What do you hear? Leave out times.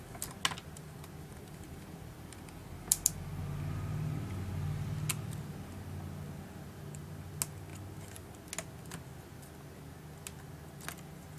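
Scattered light clicks and taps of fingers pressing a flex cable and its connector into the opened plastic chassis of a Samsung GT-P5200 tablet, at irregular intervals.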